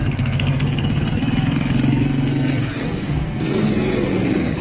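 Small motorcycle engine running at low speed close by, its note rising briefly about two seconds in and dropping back at about three seconds.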